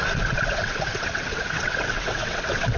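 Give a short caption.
Water churning and splashing under a hand-cranked wooden paddle wheel with fibreglass-covered blades.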